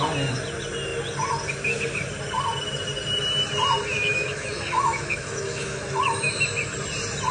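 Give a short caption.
Wild birds and insects calling together.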